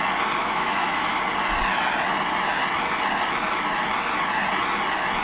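Small handheld cooking gas torch burning with a steady hiss that wavers a little as the flame is moved over a small steel part, heating it to temper colours for bluing.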